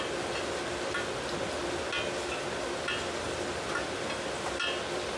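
Light metallic ticks with a short ring, about one a second and unevenly spaced, from a freshly stick-welded thin galvanized steel joint, over a steady low hum.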